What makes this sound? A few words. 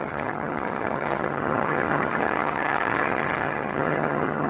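wind and snow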